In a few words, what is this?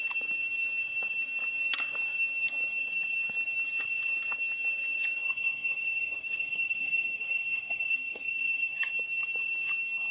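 eating sounds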